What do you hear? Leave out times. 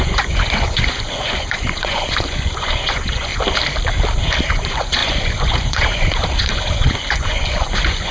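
Water rushing and slapping along the hull of a narrow racing boat moving at speed.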